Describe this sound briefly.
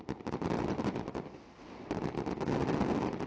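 Daytime fireworks display.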